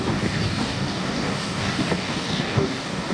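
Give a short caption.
Passenger coaches of a train rolling past close by, wheels clicking over rail joints and points.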